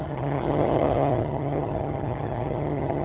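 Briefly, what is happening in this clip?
Motorcycle engine running at low speed over a rough, muddy dirt track.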